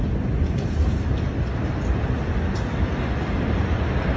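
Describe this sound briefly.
Steady low rumbling noise picked up by a phone microphone.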